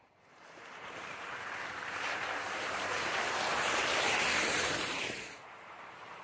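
Jeep Gladiator pickup driving up and past on a slushy, muddy snow road, its tyres hissing and splashing through the wet slush, swelling to its loudest about three and a half to four and a half seconds in. The sound then drops suddenly to a lower steady hiss as the truck approaches again from farther off.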